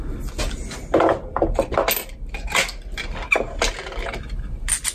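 Small steel Torx bolts and tools clinking as the fuel-tank bolts are handled and set down: a string of irregular, sharp metallic clicks.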